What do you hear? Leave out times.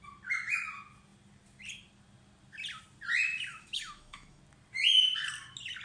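Lovebirds chirping and squawking in a cage: a long run of short, shrill calls, some in quick bursts of several.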